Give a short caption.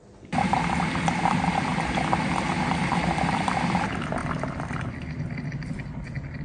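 MOA instant hot water dispenser pouring hot water into a ceramic mug. A click comes first.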